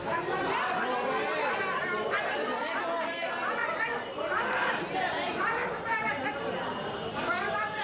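Crowd of spectators talking at once: a dense babble of many overlapping voices, with no single speaker standing out.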